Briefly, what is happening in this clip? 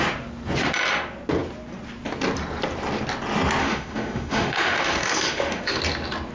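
Hard plastic and metal Beyblade parts being picked out of a plastic stadium and handled.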